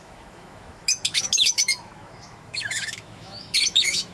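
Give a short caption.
Fischer's lovebirds chirping.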